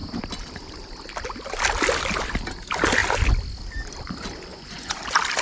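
A hooked catfish splashing and thrashing at the surface as it is pulled in to the bank, in three bursts of splashing, the last near the end.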